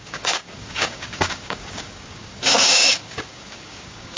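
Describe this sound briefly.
Cordless drill driving screws into plywood in four short bursts.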